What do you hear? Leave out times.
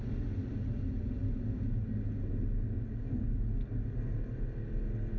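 A Scion FR-S's 2.0-litre flat-four boxer engine, heard from inside the cabin with tyre and wind noise, driven at speed on a circuit. Its note is loud and steady, rising and easing off several times as the car accelerates down the straights and slows for the corners.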